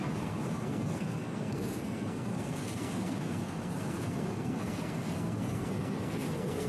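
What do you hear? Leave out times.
Freight train's covered hopper cars rolling slowly past, a steady noise of steel wheels on the rails.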